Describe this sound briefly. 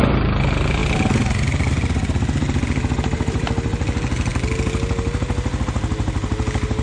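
2022 CFMOTO CForce 600 ATV's single-cylinder engine running at low revs with a fine, even pulsing.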